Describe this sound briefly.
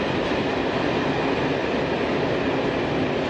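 Long freight train of tank wagons rolling past, its wheels and wagons making a steady, loud rolling rumble with an even hum underneath.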